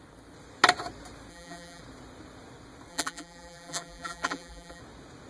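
Sharp clicks from a car's centre console: one loud click about half a second in, then several lighter clicks between about two and a half and four and a half seconds in, as a toggle switch is flipped to wake the dash-mounted tablet.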